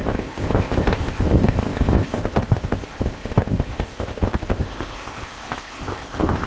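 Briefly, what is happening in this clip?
Passenger train running at speed, heard from an open coach doorway: wheels rumbling and clattering on the rails, with wind buffeting the microphone.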